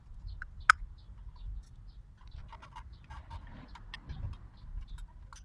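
Kawasaki motorcycle front brake caliper and brake pads being handled and fitted by hand: light clicks and rattles of metal and friction parts, with one sharp click about half a second in.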